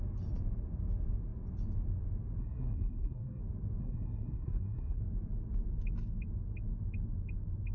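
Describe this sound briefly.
A car driving along the road: a steady low rumble of tyres and engine.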